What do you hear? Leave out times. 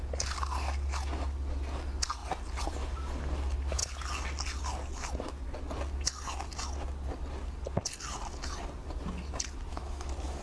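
Close-miked eating: repeated crisp crunching bites and chewing of a fluffy white food, over a steady low hum.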